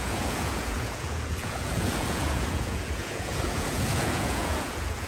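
Sea waves washing in and breaking at the shore, in swells that rise and fall, with wind buffeting the microphone as a low rumble.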